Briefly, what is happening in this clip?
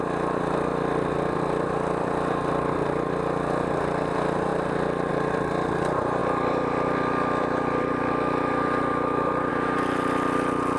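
Daewoo DAST 7565 petrol snowblower's engine running steadily under load as the machine clears wet, heavy snow.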